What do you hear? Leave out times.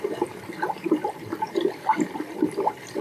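Water and trapped air spluttering out of a purge hose held under water in a bucket, a stream of irregular bubbling and gurgling.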